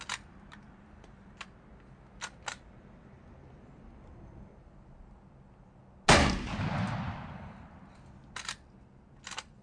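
Winchester Model 1887 10-gauge lever-action shotgun being cycled and fired: a few sharp metallic clacks of the lever action, then one loud shot from a reduced black-powder load about six seconds in, with a trailing echo. The lever clacks again twice near the end.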